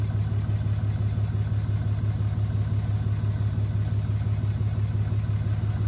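Engine of a lifted Ram heavy-duty pickup idling steadily with an even low pulse.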